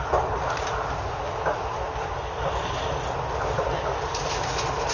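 Running noise of an electric commuter train heard from inside the carriage: a steady rumble and hiss of wheels on rail, with a couple of sharp clicks in the first two seconds.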